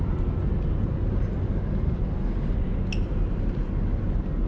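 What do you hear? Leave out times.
Steady low rumbling ambient noise on a cruise ship's open deck.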